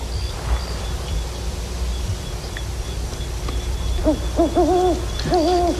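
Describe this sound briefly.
An owl hooting.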